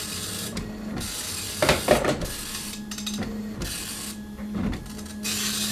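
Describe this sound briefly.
Dot-matrix printer printing, its head buzzing across in short passes one after another over a steady low hum.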